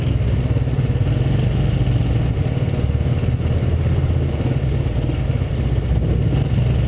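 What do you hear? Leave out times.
1980 Honda CB125S's single-cylinder four-stroke engine idling steadily.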